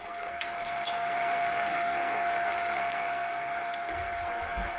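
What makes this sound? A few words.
coal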